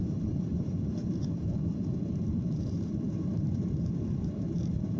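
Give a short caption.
Steady low rumble of engine and airflow noise heard inside the cabin of a Boeing 737-800 in flight.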